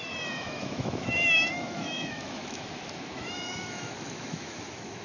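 A cat meowing repeatedly: about five short meows, the loudest around one and a half seconds in, with a brief one near the end, over steady low background noise.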